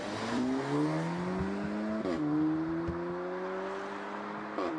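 2015 Audi S3 sedan's turbocharged 2.0-litre four-cylinder accelerating hard from a pull-away. The engine note rises in pitch, drops sharply at an upshift a little over two seconds in, climbs again, and drops at a second upshift near the end, with a short sharp crack at each shift.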